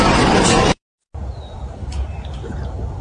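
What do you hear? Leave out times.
Water trickling and sloshing in a clear plastic storage tub as a large dog sits in it, water spilling over the edge onto the grass.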